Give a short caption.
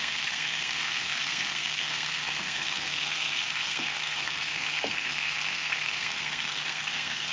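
Chicken pieces sautéing in hot oil in a frying pan: a steady sizzle with small crackles, stirred now and then with a wooden spoon.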